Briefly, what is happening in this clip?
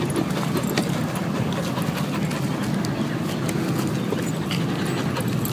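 Dogs panting up close as they move about, with scattered light crunches and clicks from paws on dry leaves and wood mulch.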